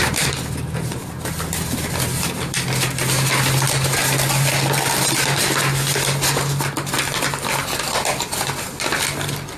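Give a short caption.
Sheet of paper being handled at a desk.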